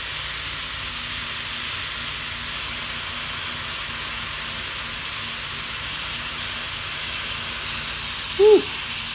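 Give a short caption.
Hot-air plastic welding gun blowing a steady hiss of hot air with a faint motor hum, its nozzle held on the plastic of a fan shroud to melt it. One brief pitched sound.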